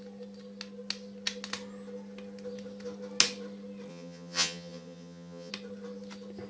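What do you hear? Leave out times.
Sparse small clicks and taps of screws being worked out of a computer keyboard's circuit board in its plastic case.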